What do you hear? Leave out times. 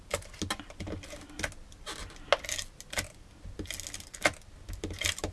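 Irregular light clicks and short scrapes of a plastic adhesive tape runner being pressed and drawn across a small piece of folded cardstock on a craft mat.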